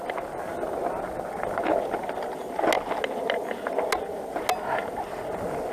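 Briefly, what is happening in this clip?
Mountain bike rolling fast down a rough dirt trail: steady tyre and rattle noise with sharp knocks over bumps.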